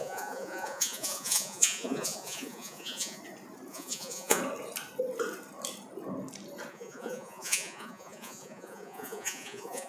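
Close-miked eating and drinking sounds: water gulped from a glass, with many sharp wet mouth clicks and smacks from chewing.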